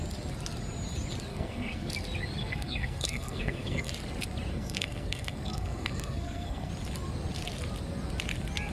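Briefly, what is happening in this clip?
Outdoor birds chirping and calling, many short rising and falling notes, over a steady high insect drone.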